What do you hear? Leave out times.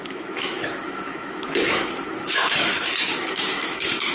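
Two dogs playing on a hardwood floor, their claws clicking and skittering on the wood.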